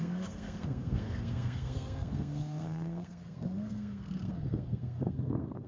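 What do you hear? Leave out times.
Two cars launching from a standing start in a drag race, engines revving hard up through the gears.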